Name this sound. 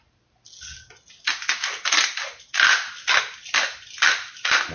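pepper mill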